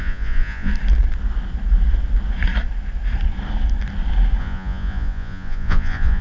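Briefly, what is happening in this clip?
Wind buffeting the microphone of a helmet-mounted action camera on a fast descent through soft snow, a steady low rumble throughout.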